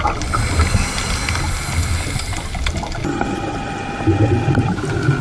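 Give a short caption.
Underwater sound from a diver's camera housing.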